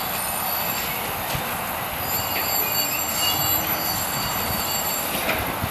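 Passenger train rolling slowly around a curve and over switches: a steady rumble of wheels on rail, with thin high wheel squeals through the middle and scattered knocks as wheels cross rail joints.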